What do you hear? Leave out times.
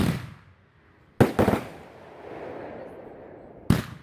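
Consumer aerial fireworks bursting overhead: dozens of sharp bangs, some single and some in rapid clusters, each trailed by a fading crackle and hiss.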